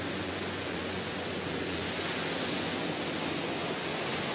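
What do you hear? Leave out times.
Steady, even rushing noise with no breaks.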